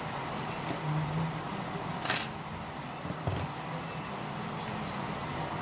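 Steady background road-traffic rumble, with a few faint clicks and one brief hiss a little over two seconds in.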